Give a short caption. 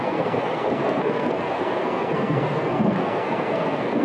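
Underwater hydrophone recording of melting Arctic glacier ice: a dense, steady crackling hiss with many small clicks.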